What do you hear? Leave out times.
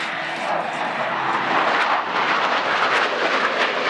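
Four jet fighters flying past in close formation.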